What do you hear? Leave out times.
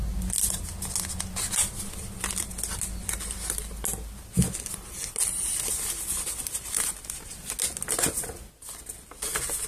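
Thick paper pages and tucked inserts of a handmade junk journal rustling and crinkling as they are turned and unfolded by hand, with a few sharp clicks and taps.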